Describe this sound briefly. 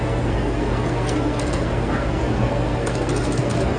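Guinea pigs drinking from water-bottle sipper tubes.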